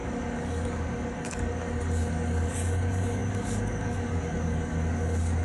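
Small metal pick prying and clicking against a plastic Harley wiring connector as it works the side lock out, with one sharper click about a second in, over a steady low background hum.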